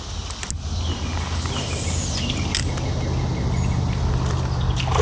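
Outdoor creek ambience: a steady low rush of noise, with two sharp clicks, one under a second in and one near the three-second mark.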